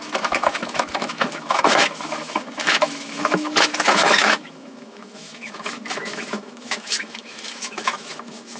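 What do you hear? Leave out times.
Damp cloth wiping and rubbing over the plastic cabinet of a Sony Trinitron CRT television, with scattered light taps and knocks of hands against the plastic.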